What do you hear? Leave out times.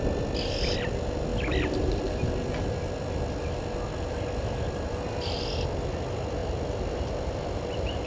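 Wild birds calling over a steady outdoor hiss.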